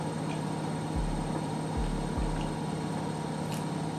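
Steady background hum and hiss, with a few faint soft ticks.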